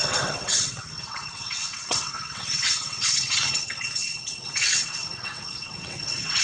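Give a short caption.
Insects calling in two steady high tones.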